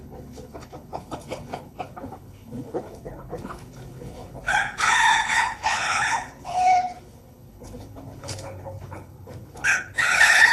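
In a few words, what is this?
rooster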